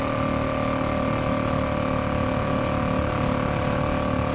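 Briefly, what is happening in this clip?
Small gasoline outboard motor on a kayak running steadily.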